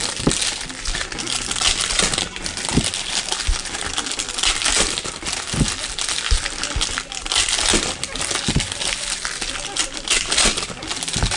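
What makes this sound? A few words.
card pack wrapper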